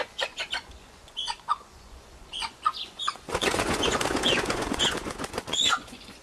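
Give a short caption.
Chickens clucking in short scattered calls.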